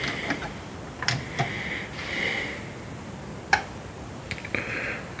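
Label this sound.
cassette deck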